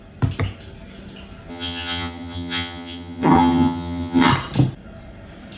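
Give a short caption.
A plate set down on a hard tabletop.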